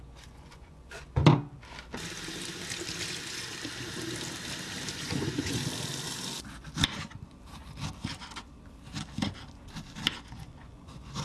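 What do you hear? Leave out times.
Kitchen handling sounds.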